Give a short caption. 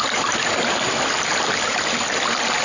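A steady high-pitched insect drone.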